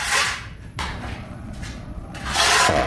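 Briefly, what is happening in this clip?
A shovel scraping dirt and debris across a concrete floor.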